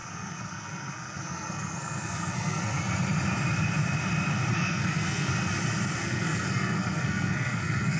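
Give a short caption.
Jet airliner engines heard across an airfield. First a steady, distant hum.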